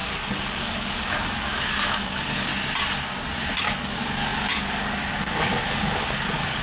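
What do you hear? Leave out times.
Shrimp and mixed vegetables (snow peas, cauliflower) sizzling in a hot metal wok as they are stir-fried with a metal spatula. A steady sizzle runs throughout.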